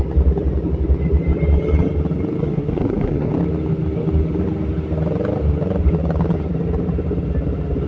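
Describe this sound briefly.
Kawasaki Ninja sport bike's engine running at low road speed.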